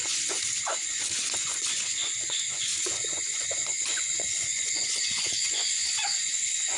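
A mother dog licking her newborn puppies: a run of small wet licking and smacking clicks over a steady hiss.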